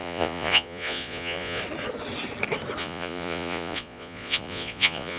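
Close-miked chewing and lip-smacking of a mouthful of rice and smoked pork, with several sharp wet mouth clicks, one about four seconds in.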